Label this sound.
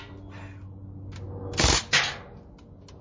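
air rifle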